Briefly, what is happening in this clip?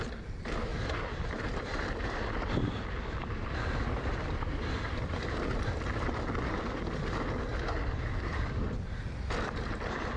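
Steady wind buffeting the microphone, with a heavy low rumble, during a fast downhill descent.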